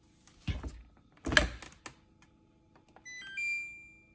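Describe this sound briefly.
Clicks and knocks of a dishwasher being loaded with a detergent pod.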